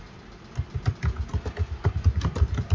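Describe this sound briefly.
Computer keyboard being typed on.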